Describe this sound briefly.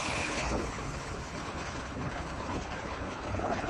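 Riding noise on a moving scooter.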